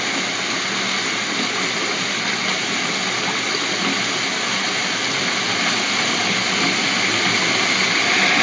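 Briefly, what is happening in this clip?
Heavy hail and rain pelting down in a steady hiss that slowly grows louder.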